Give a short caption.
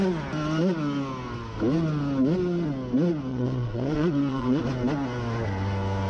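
1999 Honda CR125's two-stroke single-cylinder engine under hard riding, revving up and dropping back again and again as the rider works the throttle and gears, heard from on board the bike.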